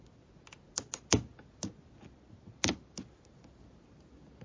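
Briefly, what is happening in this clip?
Lock pick and tension wrench working the pin tumblers in the keyway of a brass Lockwood 120N padlock: irregular small metallic clicks and scrapes, coming in clusters with short pauses.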